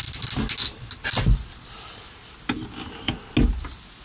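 A run of rattling clicks from a metal latch and handle on a wooden chicken-coop door being worked, then a few wooden knocks as the door is handled, the last one the loudest.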